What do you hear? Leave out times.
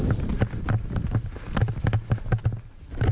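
Santa Cruz Nomad full-suspension mountain bike descending rough forest singletrack: tyres rolling over dirt with many quick knocks and rattles as the bike hits roots and rocks, over a steady low rumble of the ride.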